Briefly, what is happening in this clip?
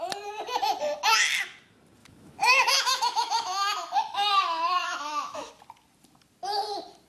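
A baby laughing hard in several bouts with short pauses between them.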